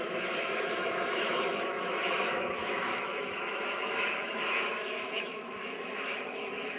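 The twin ATJ-170ti model jet turbines of a giant-scale RC MiG-25 in flight, making a steady rushing jet sound that wavers slightly and dips a little about three-quarters of the way through.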